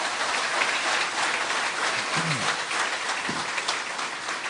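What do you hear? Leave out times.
Audience applauding.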